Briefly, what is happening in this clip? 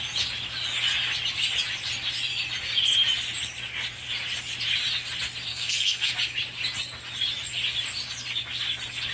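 A large flock of a few hundred small birds chattering and chirping all at once, many calls overlapping into a continuous commotion.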